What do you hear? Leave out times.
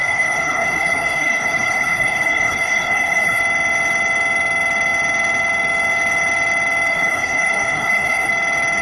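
Station platform departure bell ringing without a break, a steady metallic ring that signals the train is about to leave.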